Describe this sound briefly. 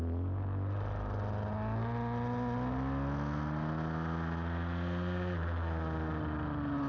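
YCF pit bike's 190 cc Daytona single-cylinder four-stroke engine heard close up from on the bike, revving up and dropping back again and again as it is ridden hard around a track.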